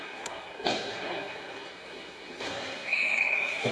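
Ice hockey game on the rink: a sharp crack about half a second in, then a short, high, steady whistle blast a little after two and a half seconds in, over voices in the rink.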